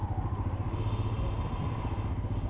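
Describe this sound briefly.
A siren yelping.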